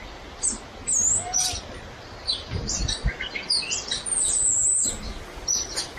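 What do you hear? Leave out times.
Small birds chirping and tweeting in many short, high calls.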